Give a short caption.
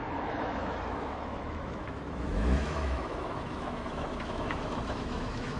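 Peugeot 206 CC convertible's engine running as the car pulls up and settles to idle.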